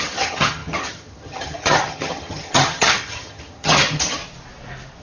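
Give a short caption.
Foil trading-card packs crinkling and rustling as they are taken out of a cardboard hobby box and set down in a stack, in short irregular rustles.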